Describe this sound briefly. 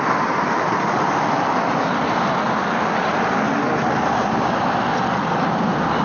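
City street ambience: road traffic going by, with the chatter of passers-by in the background.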